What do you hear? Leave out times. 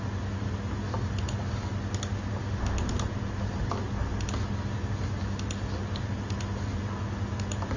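Scattered single and double clicks of a computer mouse, over a steady low electrical hum.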